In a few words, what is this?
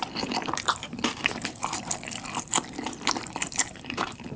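person eating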